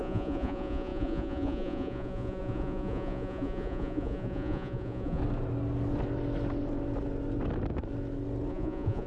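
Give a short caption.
A 21-foot Checkmate speedboat's engine running steadily at speed across choppy water, with wind buffeting the microphone.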